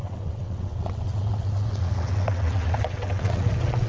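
A vehicle's engine running steadily, with tyres crunching over a gravel road from about a second in.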